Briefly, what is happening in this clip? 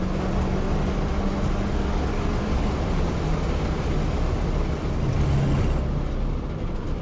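VW GTI MK5's turbocharged 2.0-litre four-cylinder engine under hard acceleration, heard from inside the cabin over loud wind and road noise. The engine note rises as the car gathers speed.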